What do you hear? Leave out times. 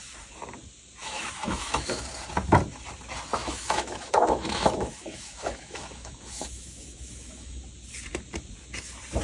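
Paper rustling as the cover and first pages of a paperback coloring book are opened and turned by hand.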